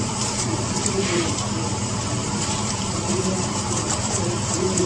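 Steady low hum of running machinery in a rice-cake shop, with a few light clicks and faint voices in the background.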